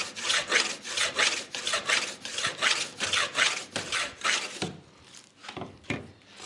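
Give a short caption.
A soft-faced mallet taps a spalted beech board into a jig in two quick runs of knocks.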